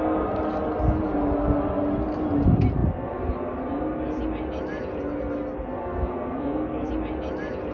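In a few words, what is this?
singing voice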